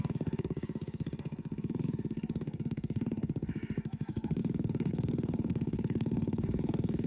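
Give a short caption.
Motorcycle engine running at low revs with steady, even firing pulses.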